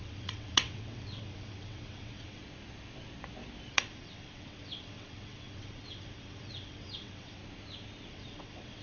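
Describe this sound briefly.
A few sharp clinks of a metal spoon against an aluminium pot and plate while boiled fish are lifted out.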